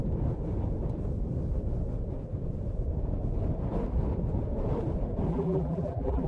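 Strong wind blowing, a steady low rushing noise with small swells, a little brighter about halfway through.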